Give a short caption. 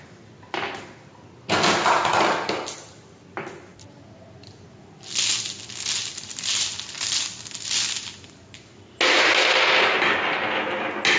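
Many marbles rolling and clacking against each other in a painted, grooved wooden marble-run track: a few separate clicks first.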